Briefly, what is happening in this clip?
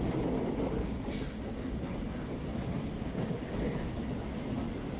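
Alstom MOVIA R151 metro train heard from inside the car: steady wheel-on-rail running noise.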